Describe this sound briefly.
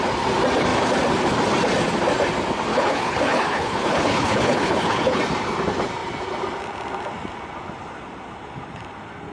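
Express train's passenger coaches rolling past close by at speed, their wheels running over the rails.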